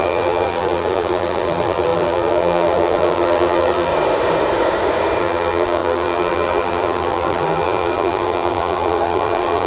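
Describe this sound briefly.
Boeing 737-8 MAX's CFM LEAP-1B turbofan engines running at low thrust as the airliner taxis after landing.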